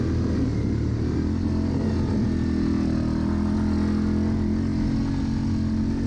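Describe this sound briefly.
ATV engine running as the quad is ridden, its pitch rising and falling as the throttle is opened and eased off several times.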